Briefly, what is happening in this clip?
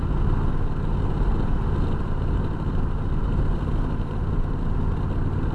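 Honda Rebel 1100 DCT's parallel-twin engine running steadily at a cruising speed of about 35 mph, mixed with the rush of wind noise from riding.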